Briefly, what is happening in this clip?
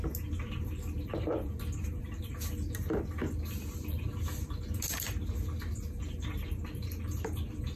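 A few scattered clicks and knocks from hands handling a pack of cylindrical lithium-ion cells and working at it with small cutters, over a steady low hum.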